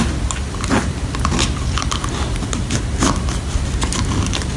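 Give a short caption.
Beagle puppy gnawing and shredding a plastic whiffle ball: faint, irregular crunches and sharp clicks of teeth on the hard plastic, a few louder cracks among them.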